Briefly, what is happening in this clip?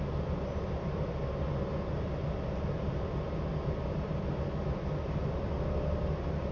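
Steady low drone of a New Flyer XD60 articulated diesel bus, heard from inside the passenger cabin: engine hum and running noise that holds even throughout.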